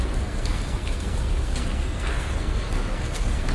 cologne, mittelstrasse, morgens
soundmap: köln/ nrw
verkehr, lieferfahrzeuge, schritte auf kopfsteinpflaster, aufschliessen von geschäften
project: social ambiences/ listen to the people - in & outdoor nearfield recordings